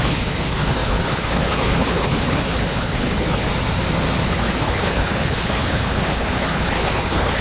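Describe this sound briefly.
Pressure washer running steadily, its jet spraying the soffit and gutters: an unbroken hiss of water over a low machine hum.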